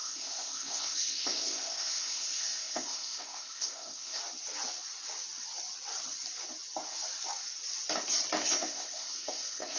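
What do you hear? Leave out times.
A spatula stirs and scrapes thick, sticky banana halwa around a non-stick pan, in repeated uneven strokes, over a steady sizzle of hot ghee. The halwa is nearly done and is starting to release its ghee.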